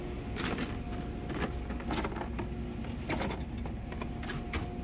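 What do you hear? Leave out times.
Plastic socket-set case being closed and handled in a metal tool-chest drawer: a string of clicks, knocks and rattles of plastic and metal.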